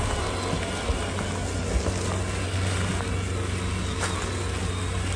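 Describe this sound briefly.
1/10 RC crawler driving over a forest floor: a faint, steady crackling hiss with scattered small clicks as the tyres work over twigs and leaves.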